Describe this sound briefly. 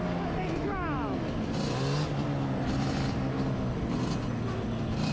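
Yamaha Banshee 350 two-stroke twin quad engine under way.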